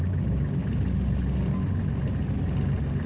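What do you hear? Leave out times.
Hunslet narrow-gauge diesel locomotive's engine running steadily as the loco travels along the line.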